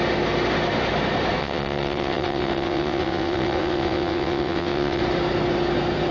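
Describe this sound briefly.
An engine idling steadily.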